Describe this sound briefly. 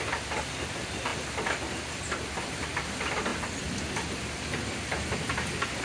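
Steady rain falling on leaves and a wooden deck.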